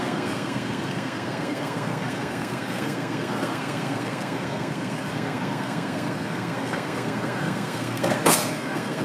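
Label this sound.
kitchen utensils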